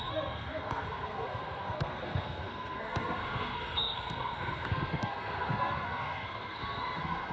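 Busy volleyball hall: a steady babble of many voices, broken by repeated sharp thuds of volleyballs being bounced and hit, with a few brief high tones.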